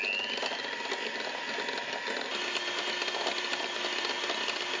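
Electric hand mixer switched on, its motor whine rising as it spins up over the first second, then running steadily as its beaters cream butter and powdered sugar in a glass bowl.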